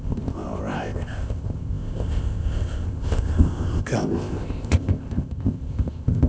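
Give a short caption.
Wind buffeting the microphone, a steady low rumble, with a few light knocks and handling noises scattered through it.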